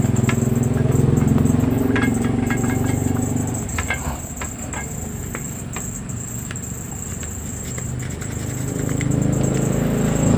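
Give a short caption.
Cotton wad rubbing over a CRT TV's rubber anode cap and high-voltage lead while cleaning it.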